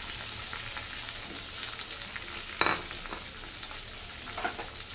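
Chopped tomatoes and grated carrot sizzling steadily in hot mustard oil in a kadhai, with a single sharp clink about three seconds in and a fainter knock near the end.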